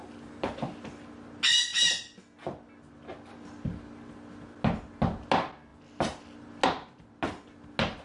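Stuart Weitzman high-heeled pumps clicking on a wooden floor in irregular walking steps, sharper and more frequent in the second half. About two seconds in there is a brief high squeak, and a faint steady hum runs underneath.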